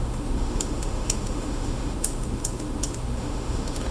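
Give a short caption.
Mechanical keyboard switches being pressed by hand, giving faint, irregular clicks.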